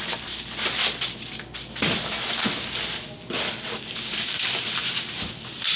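Handling noise from unpacking: plastic wrapping rustling in a cardboard box while a hard plastic pistol case is opened and the pistol lifted out. Scattered clicks and knocks, the sharpest about two seconds in and another near the end.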